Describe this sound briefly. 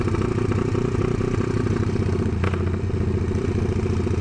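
Motorcycle engine and exhaust running steadily at low throttle while riding.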